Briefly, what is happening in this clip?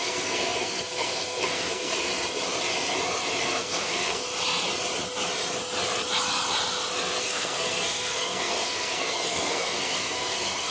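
Gaocheng vacuum cleaner running steadily, its nozzle rubbed back and forth over car floor carpet to suck up dust and grit; a steady rush of air with a constant whine underneath.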